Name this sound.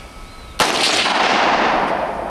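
rifle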